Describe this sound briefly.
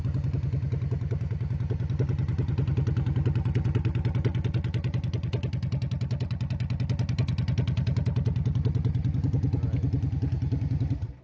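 Yamaha V-Star 650's air-cooled V-twin idling steadily through Vance & Hines aftermarket exhaust pipes.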